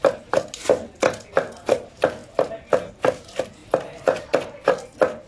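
Long wooden pestle pounding green leaves in a carved wooden mortar: a steady rhythm of dull thuds, about three a second.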